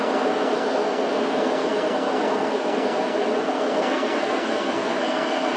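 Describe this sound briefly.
Green onion pieces deep-frying in a wok of hot oil, a steady sizzle and bubbling over a constant mechanical hum from the kitchen.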